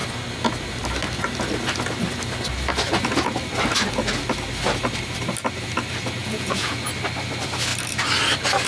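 Hand screwdriver turning a small screw through a limit-switch circuit board and spacer into a wooden frame: irregular light clicks and small scraping sounds from the screwdriver tip and screw.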